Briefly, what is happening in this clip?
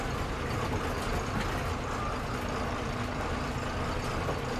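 Bus engine running under way with road and rattle noise, heard from inside the cab, steady throughout.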